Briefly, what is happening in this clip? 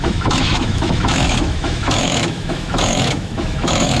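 3/4-scale Case 65 hp steam traction engine running, a steady fast mechanical clatter over a low rumble.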